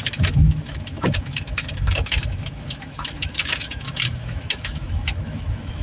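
Raindrops pattering irregularly on a car's windshield and roof, heard from inside the cabin, over a steady low rumble of the car driving on a wet road. A couple of heavier low thumps come in the first second.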